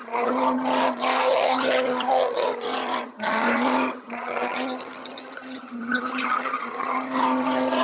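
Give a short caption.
A car drifting.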